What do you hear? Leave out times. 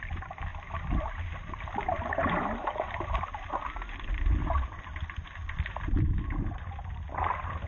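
Sea water splashing and gurgling.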